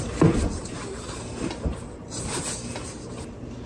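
Dough being stirred in a stainless steel bowl with a wooden-handled dough whisk: two sharp knocks of the whisk against the bowl right at the start, then faint scraping and rubbing.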